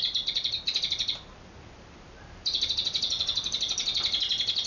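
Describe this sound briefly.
Lovebird ngekek.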